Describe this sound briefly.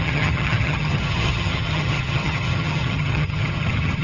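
de Havilland DH82A Tiger Moth's Gipsy Major four-cylinder engine and propeller running steadily at cruise, heard from the open cockpit with wind rushing over the microphone.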